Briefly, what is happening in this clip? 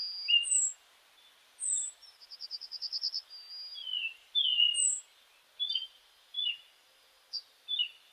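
Several small songbirds singing and calling together.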